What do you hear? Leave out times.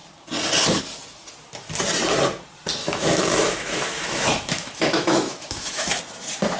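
A cardboard box being unpacked by hand: foam packing cubes and bubble wrap rustling and crinkling, with scattered knocks of the box and parts on the table.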